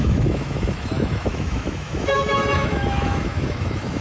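Street traffic rumble with a vehicle horn honking: one longer honk about two seconds in and a short second honk at the end.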